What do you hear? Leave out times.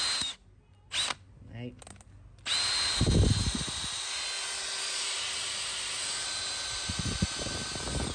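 Makita XFD13 18V brushless cordless drill-driver running free with an empty chuck: a short trigger pull, a brief blip.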